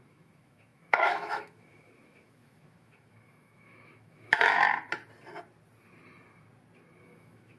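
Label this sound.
utensil on dish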